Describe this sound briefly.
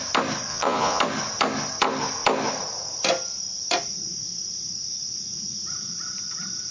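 Claw hammer driving nails through a steel hurricane strap into a wooden rafter.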